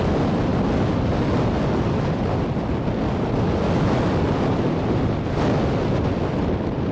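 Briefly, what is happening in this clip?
Steady wind buffeting the microphone aboard a moving tour boat, over the rush of sea water along the hull.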